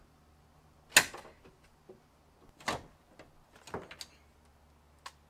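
A few sharp clunks and clicks, the loudest about a second in, from an SN95 Ford Mustang's driver door and hood latch being worked as the hood is released and opened.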